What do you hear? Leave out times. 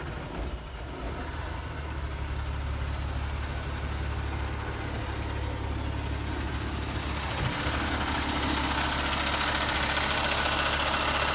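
Cummins ISX straight-six diesel in a Kenworth W900 tractor, just started and running at a steady idle.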